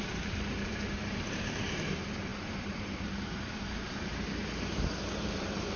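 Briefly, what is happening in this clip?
Street traffic with a steady low engine hum.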